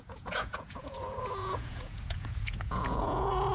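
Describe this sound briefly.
A flock of hens clucking.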